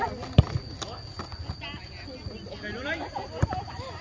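Football being kicked on artificial turf: a few sharp thuds, the loudest about half a second in and another near the end, among players' voices calling across the pitch.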